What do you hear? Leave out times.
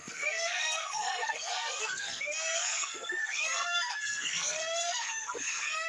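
A large flock of hens and roosters calling and clucking without a break, many short calls overlapping one another.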